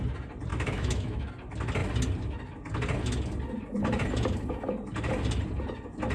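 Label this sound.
machine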